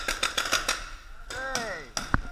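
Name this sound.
paintball marker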